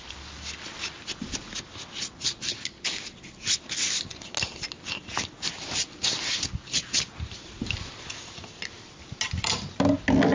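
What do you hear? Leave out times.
Close-miked soft rustling, crackling and small clicks of hair being handled and styled, irregular throughout.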